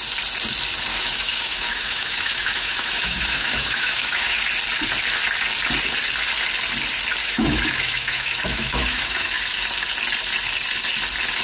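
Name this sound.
frying food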